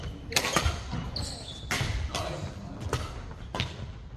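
Badminton rally: sharp racket strikes on the shuttlecock about once a second, with brief shoe squeaks on the court floor.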